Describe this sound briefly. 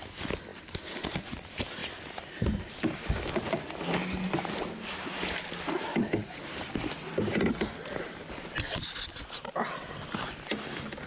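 Irregular knocks, bumps and rustling from handling in a small boat, over a constant hiss of background noise.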